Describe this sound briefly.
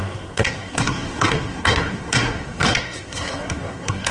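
A 24 mm socket on a long ratchet handle clicking and clinking against the filler plug of a Mitsubishi Pajero's rear differential as the plug is worked loose.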